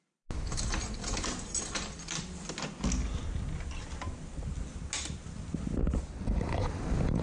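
A brief silence, then handling noise with many small clicks and knocks as a door is opened past a curtain, followed by a few heavier footfalls stepping out into snow near the end.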